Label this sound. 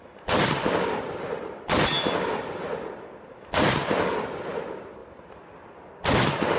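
pistol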